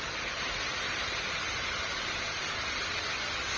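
A steady, even hiss of background noise with no distinct events in it.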